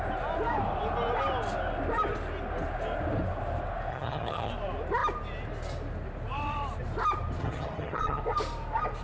At the RWE soccer station during a soccer cup match. The sound of fireworks, fans chanting, the voice of the stadium speaker and the voice of the security guards, police and their dogs.
Am RWE Stadion während eines Pokal Spiels. Der Klang von Feuerwerkkörpern, Fangesänge, die Stimme des Stadionsprechers, Ordnern und Polizei mit ihren Hunden.
Projekt - Stadtklang//: Hörorte - topographic field recordings and social ambiences